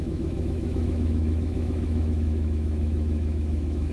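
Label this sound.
car engine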